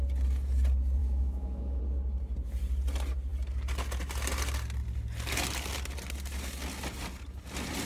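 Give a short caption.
Takeout food packaging, paper and plastic, crinkling and rustling in bursts as it is handled and packed away, over a steady low hum.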